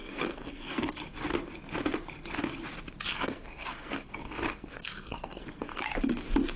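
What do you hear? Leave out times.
Close-miked biting and chewing of powdery ice.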